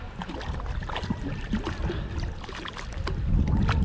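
Outdoor wind rumble and water noise at a rocky shoreline, with a few faint short clicks; the rumble swells near the end.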